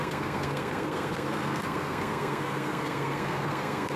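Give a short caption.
Steady background hum and hiss, with a few faint, sparse clicks of a small screwdriver working the screws on a laptop's hard-drive caddy.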